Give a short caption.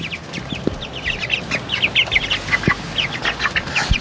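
A flock of chickens calling.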